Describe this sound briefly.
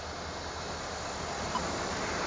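Diesel freight locomotives approaching, a low engine rumble growing steadily louder.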